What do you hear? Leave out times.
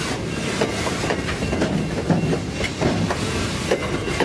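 Loaded AHAY/AHHF grain hopper wagons rolling past, their wheels clacking over the rail joints in a dense run of knocks over a steady rumble. A thin, steady high squeal from the wheels runs underneath.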